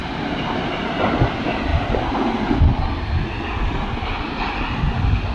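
Wind buffeting the microphone: irregular low rumbling thumps over a steady outdoor rushing noise, with the strongest gust about two and a half seconds in.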